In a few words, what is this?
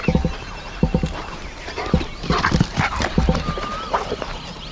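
footsteps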